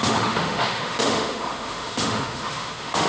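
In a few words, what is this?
thumps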